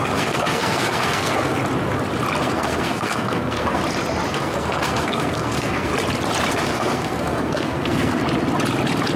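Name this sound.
water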